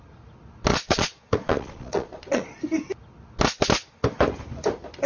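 Handheld stun gun firing its electric arc: loud sharp crackling in two short bursts, one about a second in and another just before four seconds, with shorter cracks and voices in between.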